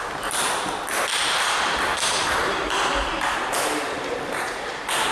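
Table tennis balls striking table and bats, a handful of sharp, irregular ticks, each with a short echo from the hall.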